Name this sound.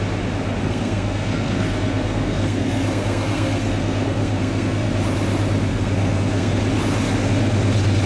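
freight train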